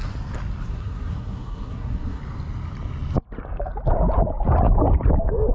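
Steady wind noise on the microphone, then, after a sharp click about three and a half seconds in, water splashing and sloshing at the bank as a hand plunges into the pond.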